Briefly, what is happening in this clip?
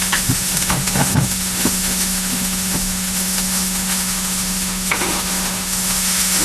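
Onions sizzling in butter in a frying pan, with scattered clicks and knocks of kitchen utensils.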